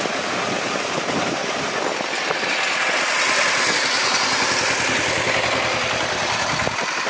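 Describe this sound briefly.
Two-wheel walking tractor's single-cylinder engine running with a steady, even beat of firing strokes as it pulls a loaded trailer; the sound jumps in character several times.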